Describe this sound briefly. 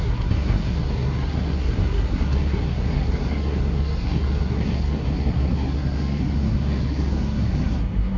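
Semi truck's diesel engine running with road noise, heard from inside the cab.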